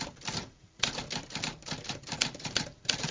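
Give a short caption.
Typewriter typing.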